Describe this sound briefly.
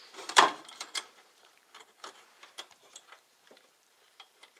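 Small irregular metal clicks and scrapes as a metal corner bracket is worked into the channel of a black metal picture-frame rail.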